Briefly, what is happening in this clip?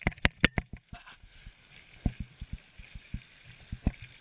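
Mountain bike clattering over a rough dirt trail at speed: a dense run of irregular knocks and rattles over a steady rumble of tyres and wind.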